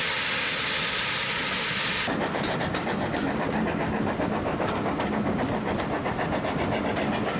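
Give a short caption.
GWR 5700 Class pannier tank steam locomotive arriving with its coaches.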